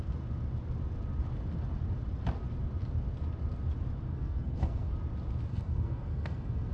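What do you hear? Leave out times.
Taped cardboard shipping box being opened by hand, with a few sharp snaps of tape and cardboard, over a steady low rumble.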